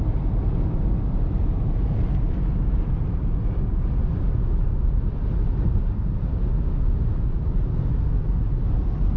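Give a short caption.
Steady low rumble of a moving car: road, engine and wind noise.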